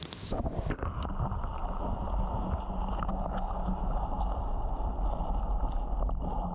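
A splash, then lake water heard from under the surface about a second in: a loud, muffled low rumble of moving water with the high end cut off.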